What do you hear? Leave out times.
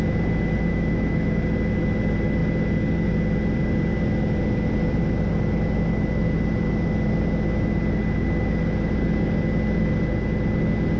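Helicopter in cruise flight: a steady, loud drone of engine and rotors, with a thin high whine running over it.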